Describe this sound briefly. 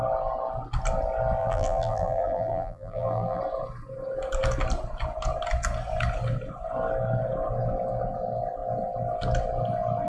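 A steady droning hum with several held tones, overlaid by scattered light clicks from working at a computer with a pen tablet and keyboard.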